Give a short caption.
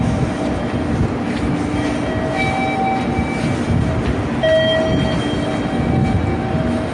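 A JR Kyushu electric commuter train standing at the platform with its doors open, its onboard equipment running with a steady hum. Short, faint tones come and go in the background.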